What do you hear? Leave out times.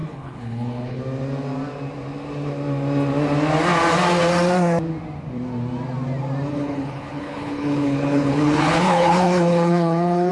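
Honda Civic Type R rally car's four-cylinder engine driven hard, revving up and dropping in pitch at each gear change through several passes. Each close pass brings a rush of tyre and gravel noise.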